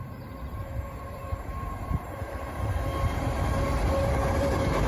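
A Class 450 Desiro electric multiple unit approaches and runs past, growing steadily louder. A steady whine of two tones sits above the rising rumble of wheels on rail.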